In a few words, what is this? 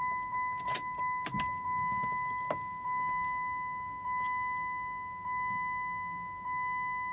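car engine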